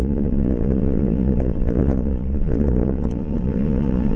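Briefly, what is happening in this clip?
Steady rush of wind on the microphone, with road noise, from a road bicycle racing at about 22 to 31 mph.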